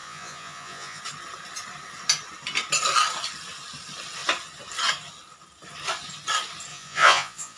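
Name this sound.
spoon in pot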